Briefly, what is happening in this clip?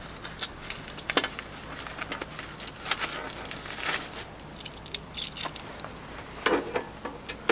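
Irregular metallic clinks, rattles and rustles of things being handled, in scattered clusters.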